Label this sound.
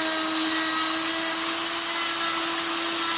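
router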